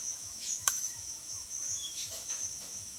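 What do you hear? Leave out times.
Insects chirping in a steady, high, rapidly pulsing trill, with scattered soft taps and clicks of hands and a spoon handling food.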